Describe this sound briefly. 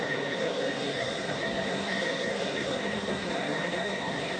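Electric meat band saw running steadily as its blade cuts through blocks of pork: a constant machine whine with no pauses or changes.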